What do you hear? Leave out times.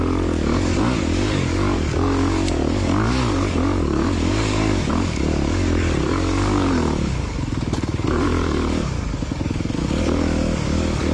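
Dirt bike engine running under hard throttle, its pitch rising and falling as it revs up and down.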